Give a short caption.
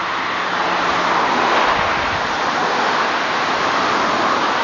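Jet engines of a taxiing Boeing 787 airliner running.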